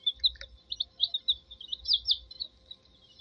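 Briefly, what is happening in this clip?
Young chicks peeping.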